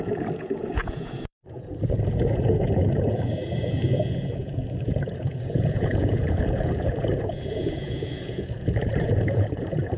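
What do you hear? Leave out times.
Underwater sound of scuba diving: a dense muffled water rumble.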